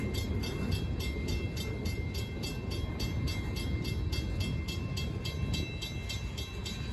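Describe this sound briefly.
Freight train's cars rolling past close by: a continuous rumble of steel wheels on the rails, with a few faint steady high-pitched tones over it.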